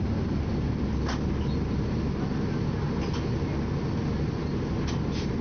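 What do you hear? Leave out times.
Caterpillar C13 ACERT diesel engine of a NABI 40-SFW transit bus, heard from the rear seats inside the cabin, running steadily with road noise. A few short hisses cut in.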